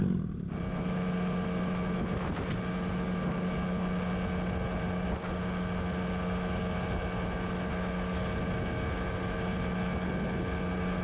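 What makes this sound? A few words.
outboard motor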